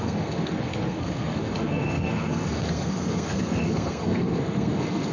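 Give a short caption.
Passenger train coaches rolling past close by: a steady rumble of steel wheels on the rails, with scattered short clicks throughout.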